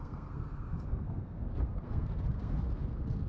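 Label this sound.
truck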